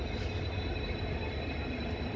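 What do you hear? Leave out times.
Passenger train coaches rolling past close by.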